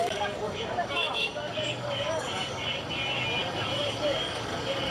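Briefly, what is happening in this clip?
Voices chattering over street traffic noise, with the steady hum of a spinning cotton candy machine underneath.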